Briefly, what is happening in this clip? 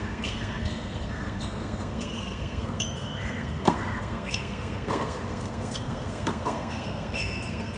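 Tennis serves and rallies on a hard court.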